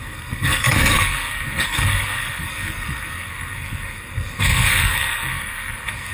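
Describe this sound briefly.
Ice hockey play on a rink.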